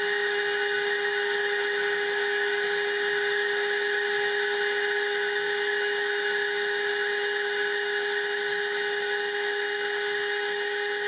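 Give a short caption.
HHO (oxyhydrogen) torch burning steadily.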